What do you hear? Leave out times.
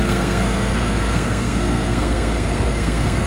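A heavy rotator tow truck's diesel engine running steadily, an even drone that does not change.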